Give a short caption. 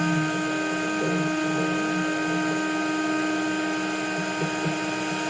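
Chinese air-cooled 2.2 kW ER-collet CNC router spindle spinning up.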